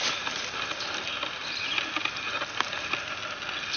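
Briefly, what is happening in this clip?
Near-quiet woodland background with a few faint light clicks and rustles as a tarp guy line is handled.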